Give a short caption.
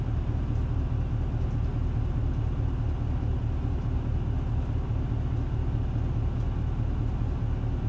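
Isuzu Cubic (KC-LV380L) city bus's V8 diesel engine running at a steady low speed, most likely idling, with an even low-pitched sound and no change in revs.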